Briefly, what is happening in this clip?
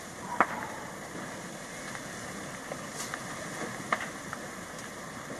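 A truck fire burning.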